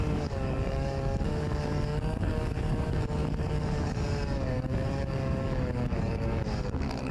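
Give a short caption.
The nose-mounted glow engine of a Kadet Senior RC plane, heard from an onboard camera as the plane taxis over grass.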